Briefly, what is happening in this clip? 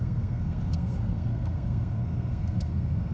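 Car interior rumble: the engine and tyres make a steady low drone as the car rolls slowly along.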